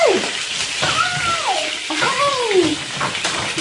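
Food sizzling in a frying pan on an electric stove, under four high calls that each rise and then fall in pitch, about a second apart.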